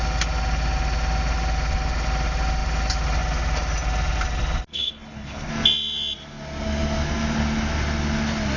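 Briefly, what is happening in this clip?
Diesel engines of rail track-maintenance machines running steadily.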